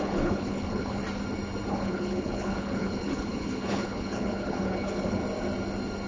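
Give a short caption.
Semi-automatic cotton wick machine running: a steady motor hum with a strong low tone, and occasional short clicks from its mechanism.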